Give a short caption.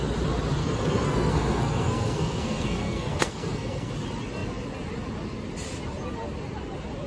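City street traffic.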